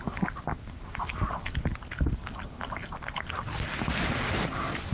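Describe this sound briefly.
Shih Tzu chewing a bully stick: irregular clicks and crunches of teeth gnawing the chew.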